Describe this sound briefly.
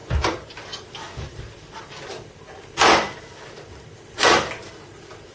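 Thin sheet-metal motherboard I/O shield being pressed into a PC case's rear cutout, with sharp metallic snaps as its edges seat.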